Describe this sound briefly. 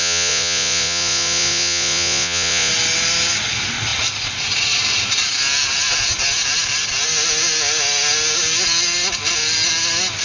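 Racing kart engine heard from the driver's seat, its pitch climbing as it accelerates and dropping sharply when the throttle is lifted for corners, several times over.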